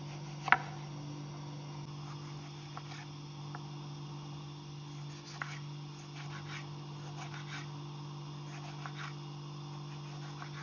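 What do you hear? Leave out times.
Knife cutting tomatoes into chunks.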